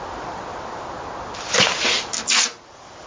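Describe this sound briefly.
Paper rustling and handling clicks as a letter is pushed into a wooden mailbox by a front door.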